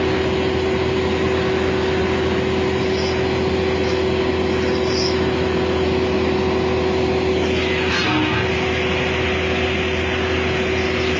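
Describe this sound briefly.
Single-drum road roller's diesel engine running under load with a steady whine as the machine drives up the loading ramps.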